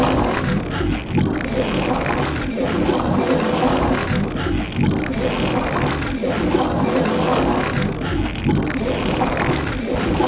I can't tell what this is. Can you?
Sound effects > Human sounds and actions
burpfart biomachine 1 - premix 3
pass-gas, bubble-up, exhale, vomit, flatulate, fart, break-wind, rift, let-one-slip, air-biscuit, eruct, cut-the-cheese, diarrhea, poot, hiccup, death-metal, burp, discharge, rip, cesspit, belch, toot, expel, gurgle, one, regurgitate